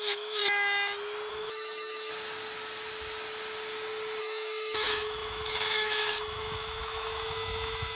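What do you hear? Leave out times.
Dremel rotary tool with a carbide bit running at high speed and grinding out the metal of an exhaust flange opening, a steady high whine that wavers slightly.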